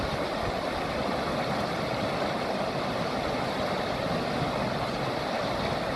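River rapids rushing steadily: fast whitewater pouring over rocks, an even continuous noise with no let-up.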